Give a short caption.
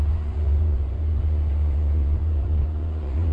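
A car's engine heard from inside the cabin while driving.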